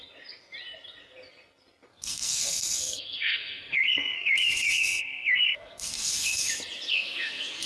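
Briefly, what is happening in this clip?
Small birds chirping and twittering.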